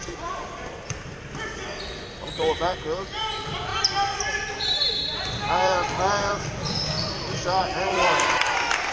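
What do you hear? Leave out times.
Basketball game noise in a large gym: a ball dribbling and bouncing on the hardwood floor, sneakers squeaking in short rising-and-falling chirps, and indistinct voices calling out.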